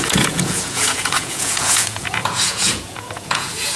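Chalk tapping and scratching on a blackboard in short, irregular strokes as a child writes numbers.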